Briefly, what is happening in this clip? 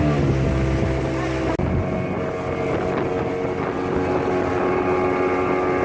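Small open motorboat's engine running under way, with wake spray hissing and wind on the microphone.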